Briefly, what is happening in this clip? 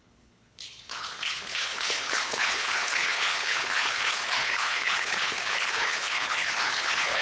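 Concert audience applauding.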